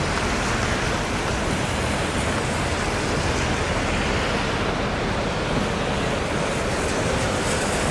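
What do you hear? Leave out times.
Steady roar of city street traffic on a busy avenue: an even, continuous rush of passing vehicles.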